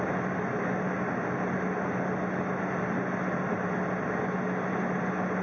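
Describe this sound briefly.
A Cessna's engine and propeller running steadily as the plane taxis, heard from inside the cabin as an even drone with a constant low hum.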